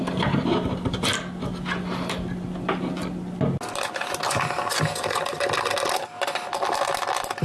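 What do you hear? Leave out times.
Clicks, scrapes and rattles of a screwdriver and small metal parts on an opened hard disk drive as the read/write head arm is unscrewed at its pivot and lifted out.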